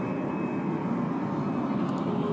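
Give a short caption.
Portable DAB radio's speaker playing the 'Sound Waves' test channel: a steady rushing noise with a faint low hum underneath.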